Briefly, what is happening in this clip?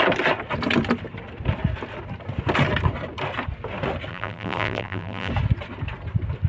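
Irregular rustling, knocking and clatter of collapsible net crab traps being hauled and handled in a small boat, with the catch of crabs and a horseshoe crab shaken out of the netting into a plastic tub.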